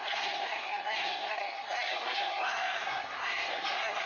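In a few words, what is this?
cheerleaders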